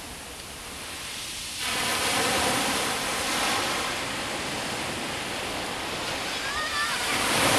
Qixingtan Beach, Hualien County - sound of the waves
sound of the waves
Zoom H2n MS+XY +Sptial Audio
19 July, 10:35